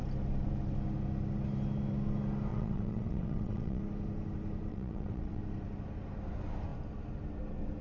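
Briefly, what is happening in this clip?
MAN Lion's City A20 NL city bus heard from inside the cabin, its engine pulling the bus along.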